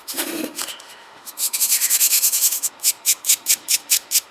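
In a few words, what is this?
wire brush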